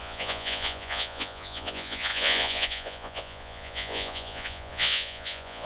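A metal wire shopping trolley being dragged and wrestled out of dry brambles and undergrowth: twigs crackling and snapping against the wire frame, with louder crashes of brush about two and a half seconds in and again near the end.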